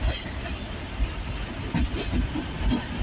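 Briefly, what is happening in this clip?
Indian Railways WAP-7 electric locomotive and its train rolling past close by, with a steady rumble and irregular knocks as the wheels cross rail joints and points.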